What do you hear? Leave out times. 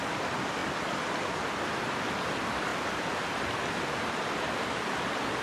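A rocky mountain stream rushing steadily over shallow rapids.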